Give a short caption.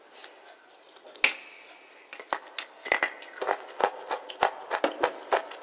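Close-miked crunching of a wet slate bar being bitten and chewed.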